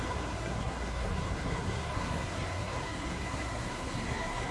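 V-22 Osprey tiltrotor's engines and prop-rotors running steadily: an even rush with a low rumble underneath and a thin, high, steady whine.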